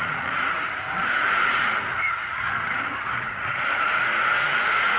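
Monster truck engine revving in repeated rising and falling surges, loud, under a dense wash of noise.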